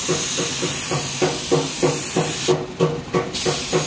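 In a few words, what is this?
spray gun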